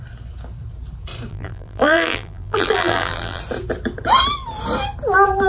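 Muffled, wordless voices from mouths stuffed with marshmallows. About one and a half seconds in there is a short cry that rises in pitch, then a breathy puff of air, then wavering, moan-like laughter toward the end.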